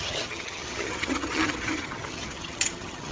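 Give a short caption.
Dualtron Ultra electric scooter riding over a rough dirt trail: a steady low rumble from the tyres and wind on the microphone, broken by frequent short knocks and rattles as it bumps over the ground.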